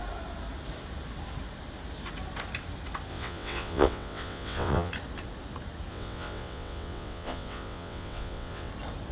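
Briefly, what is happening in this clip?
Scattered light clicks and taps of a screwdriver and small metal and plastic parts on a car side mirror's folding mechanism.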